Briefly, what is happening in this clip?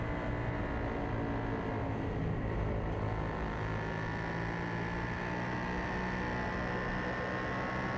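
Onboard sound of a Suzuki SV650 V-twin race motorcycle under hard acceleration, the engine note climbing steadily along a straight.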